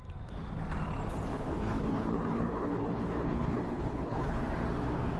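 Motorcycle engine running in traffic at a steady pitch, over road and wind noise that swells during the first second.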